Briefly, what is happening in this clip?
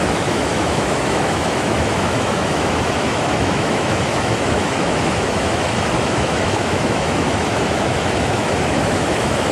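Small rocky stream rushing over boulders in shallow rapids, a steady, unbroken sound of running water.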